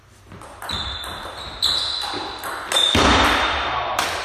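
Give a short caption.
Two table tennis rallies: the ball pings sharply off bats and table in quick exchanges, each hit ringing briefly.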